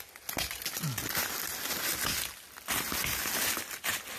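Hatchet chopping into the bark of a beech trunk: a few sharp strikes about a second apart, making hack-and-squirt cuts for herbicide. Dry leaf litter rustles underfoot between the strikes.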